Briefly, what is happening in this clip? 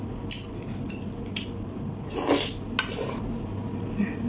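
Chopsticks tapping and scraping on ceramic plates and bowls in scattered light clicks, with a few brief soft noises between.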